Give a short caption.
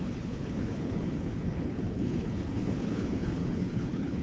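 Wind buffeting the microphone over the wash of small waves on the shore, a steady rough rumble.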